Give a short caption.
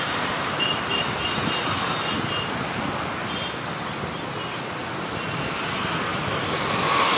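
Steady roadside traffic noise from passing vehicles.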